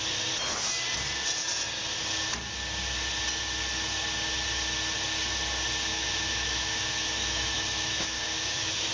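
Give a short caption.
A machine running steadily with a constant hiss and a steady whine.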